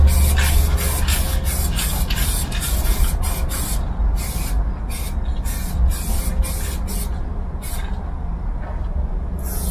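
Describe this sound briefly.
Aerosol spray-paint cans hissing in many bursts, some short and quick, some long unbroken strokes.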